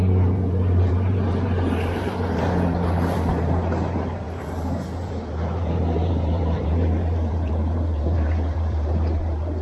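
A steady, low engine drone that holds one even pitch, then cuts off suddenly at the very end.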